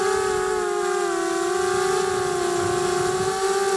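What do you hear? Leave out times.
QAV250 racing quadcopter's brushless motors and propellers whining steadily, heard from the camera on board the craft. The pitch wavers gently up and down throughout.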